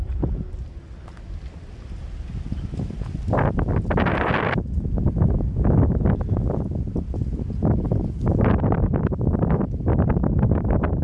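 Wind buffeting the camera microphone in gusts, loudest about three and a half seconds in, with a run of short crackles through the second half.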